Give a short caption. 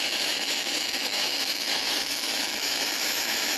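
Electric arc welding.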